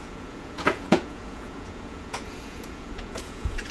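Trading cards being handled and shuffled through: two short sharp clicks about a second in, then a few fainter ticks.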